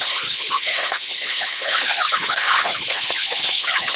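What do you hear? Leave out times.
Pork trotter pieces sizzling and frying in a metal karahi, a steady loud hiss, with a metal spoon clinking and scraping against the pan as they are stirred.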